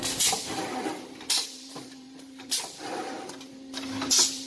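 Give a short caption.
Ladder-type brick force wire mesh welding machine running.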